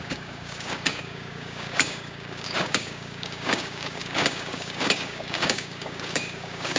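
Plastic sheeting of a high tunnel snapping and crackling in gusty wind, about ten sharp snaps over a steady low hum.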